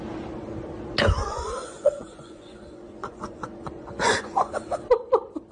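A person laughing in short, quickening bursts from about halfway through. A single sudden loud sound with a falling pitch comes a little over half a second in.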